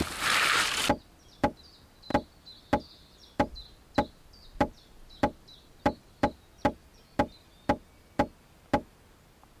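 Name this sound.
stake pounding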